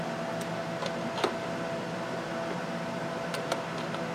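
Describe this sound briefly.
Steady background hum with a few light metallic clicks and taps.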